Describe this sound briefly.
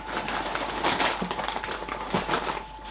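Packaging crinkling and rustling as hands rummage through a cardboard box of food packages, in two busy spells with a quieter stretch between them.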